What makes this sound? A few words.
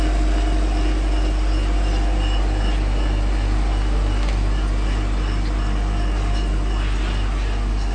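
rumble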